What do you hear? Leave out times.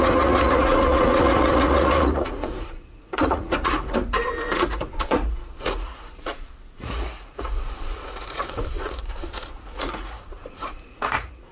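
Electric sewing machine stitching steadily through layered cotton patchwork, its motor running with an even hum.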